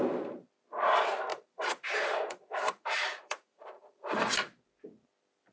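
Small magnetic balls sliding and clicking together, a rasping rattle about every half second, with a sharp click a little past four seconds in.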